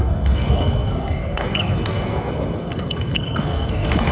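Badminton rally: sharp cracks of racket strings hitting the shuttlecock, the sharpest a little over three seconds in, with short shoe squeaks on the wooden gym floor. Voices murmur in the hall behind.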